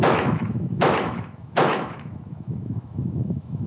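Three gunshots fired at a steady pace, about 0.8 s apart in the first two seconds, each trailing off in a short echo, followed by a low rumble.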